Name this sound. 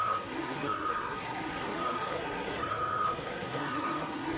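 excavator alarm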